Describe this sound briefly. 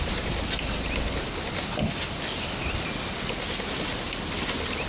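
Asian elephant feeding on leafy plants: scattered snaps and crackles of leaves and stems being torn off and chewed.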